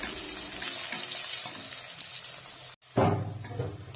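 Potato wedges sizzling in hot mustard oil in a metal wok, a steady hiss. About three seconds in the sound breaks off briefly, then comes back louder as a spatula turns the potatoes, before fading.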